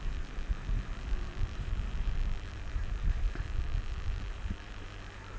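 Low rumbling hum with many irregular soft thumps, and no speech.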